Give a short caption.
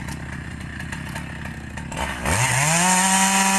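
Husqvarna 395 XP two-stroke chainsaw cutting rubber-tree logs.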